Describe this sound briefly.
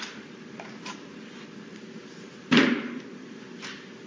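Cordless screwdriver whirring briefly as it backs out one of the three bolts holding the transmission's gear-driven hydraulic pump.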